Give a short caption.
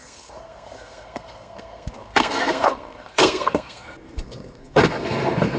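Stunt scooter hitting and grinding on a concrete skatepark box.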